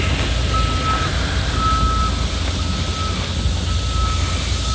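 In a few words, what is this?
backup alarm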